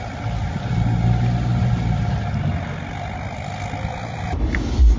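4x4 engine running under load while towing a stuck vehicle out of mud on a strap, rising about a second in and then easing. Near the end it changes to a different sound with heavy low thumps.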